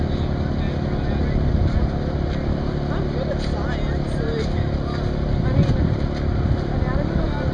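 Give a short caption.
Steady low droning hum with faint, unclear voices of people at times.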